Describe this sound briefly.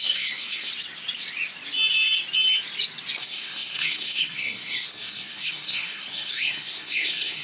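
Many caged small parrots, budgerigars and lovebirds among them, chirping and squawking together in a dense, unbroken high chatter.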